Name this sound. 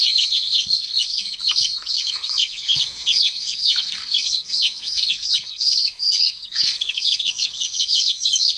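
chicks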